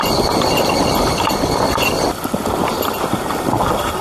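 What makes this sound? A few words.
footsteps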